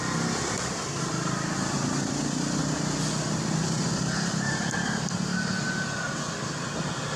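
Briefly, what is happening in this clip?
Steady low background hum of distant traffic, with a few short sharp clicks.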